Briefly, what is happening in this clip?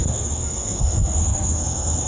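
Night insects, crickets, chirring in a steady high-pitched chorus.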